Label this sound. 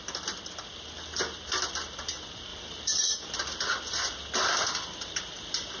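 ingot mould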